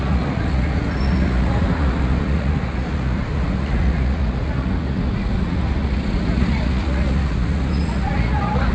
Erling Rd., Xiaogang Dist. - Traditional Market
In the corner, Traffic Sound, Cries of street vendors, Traditional Market